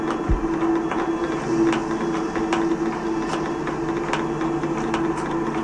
Tallinn, Baltijaam drainpipe - Tallinn, Baltijaam drainpipe (recorded w/ kessu karu)
hidden sounds, water drips and a station announcement amplified by a station gutter drainpipe at Tallinns main train station.
Tallinn, Estonia, 20 April 2011